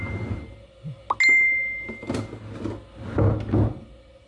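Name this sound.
ding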